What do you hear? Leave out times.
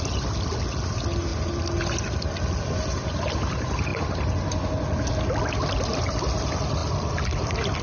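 Shallow water sloshing and trickling as a gill net is lifted and handled by someone wading, with a few short sharp knocks and splashes.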